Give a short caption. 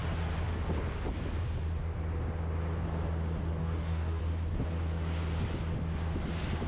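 Outboard motor of a fishing boat running at speed with a steady low drone.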